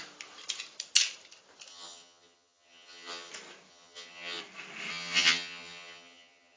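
Small die-cast metal toy cars clicking and clinking against one another and the tabletop as they are picked up and set down. The clicks come irregularly, loudest a little before the end.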